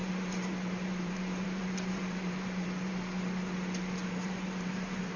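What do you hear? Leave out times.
Steady low mechanical hum at one even pitch.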